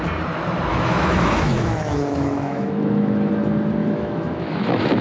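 Mercedes-AMG G-class with its 4.0 twin-turbo V8 and Alfa Romeo Stelvio Quadrifoglio with its 2.9 twin-turbo V6, accelerating hard side by side in a drag race. A rush of engine and tyre noise builds to a peak about one and a half seconds in, then settles into a steady engine note that drifts slightly lower.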